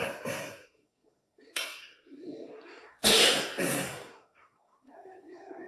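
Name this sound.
cough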